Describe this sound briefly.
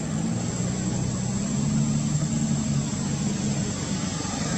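Steady outdoor background noise with a distant vehicle hum, which strengthens a little in the later part.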